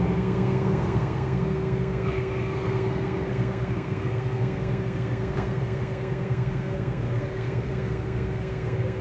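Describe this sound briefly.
Steady mechanical hum with a low rumble and one constant tone, the sound of a motor or fan running in the kitchen.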